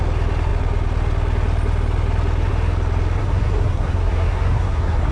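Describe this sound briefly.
BMW R1200RT's boxer-twin engine running as the motorcycle rides along.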